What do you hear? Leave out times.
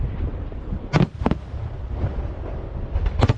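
Aerial fireworks shells bursting.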